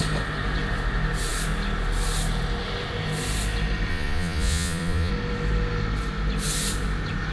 中崙溪南三元宮, Xinfeng Township - Sweeping voice
In the square of the temple, Birds sound, The motorcycle starts, Sweeping voice, The plane flew through
Hsinchu County, Xinfeng Township, 竹6鄉道43號